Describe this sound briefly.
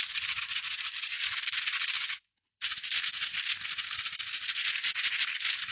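Velcro hook tape scratched and rubbed against loop tape.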